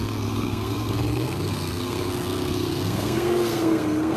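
Drag-race car engines running at the starting line, steady at first, then revving with the pitch rising near the end as a car begins to launch.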